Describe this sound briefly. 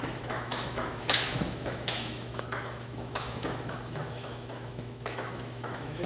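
Table tennis balls being struck by paddles and bouncing on tables during rallies, a string of sharp, irregular clicks from more than one table, over a steady low hum.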